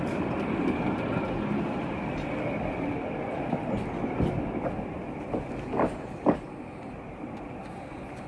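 A tram running along the rails close by, its rumble fading as it pulls away down the track. Two sharp knocks come about six seconds in.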